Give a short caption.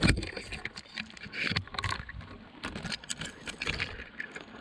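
Brush and twigs scraping and snapping against a person pushing through a dense thicket on foot, with irregular sharp cracks of breaking branches throughout.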